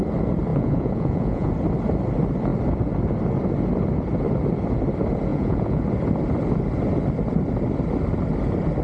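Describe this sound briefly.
Triumph Tiger motorcycle riding at a steady pace: the engine runs under a steady rush of wind on the microphone, with no change in speed.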